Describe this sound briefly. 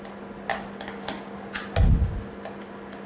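Scattered light clicks and taps of an iPhone 6 screen assembly being handled and pressed into a plastic LCD tester board, with a few low bumps, over a steady electrical hum.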